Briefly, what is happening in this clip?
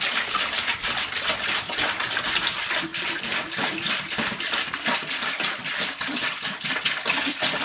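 Distilled white vinegar poured from a gallon jug into a plastic 5-gallon bucket: a steady, continuous splashing pour, filling the bucket for a tankless water heater descaling flush.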